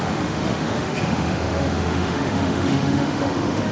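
Steady street traffic noise coming in through the open shopfront, with a low engine hum that swells in the middle.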